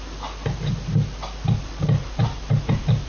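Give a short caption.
Hand tools handled at a metalwork bench vise while a small steel block is marked out with a caliper and scriber: scattered light knocks and clicks.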